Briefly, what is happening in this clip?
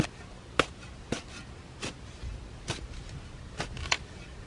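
Steel spade chopping into turf and soil.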